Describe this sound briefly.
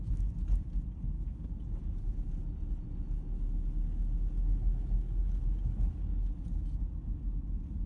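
A car being driven, heard from inside the cabin: a steady low rumble of engine and road noise, with a few brief clicks or knocks now and then.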